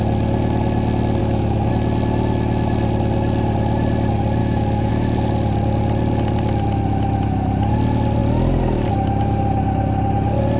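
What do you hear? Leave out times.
Motorcycle engine running steadily at low revs.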